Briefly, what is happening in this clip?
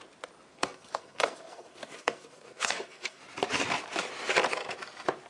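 Cardboard product box being handled, its inner box sliding out of the outer sleeve: scraping and rustling cardboard with scattered sharp taps and clicks.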